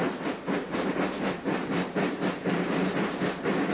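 A large corps of marching snare drums playing a quick, steady rhythm of crisp strokes.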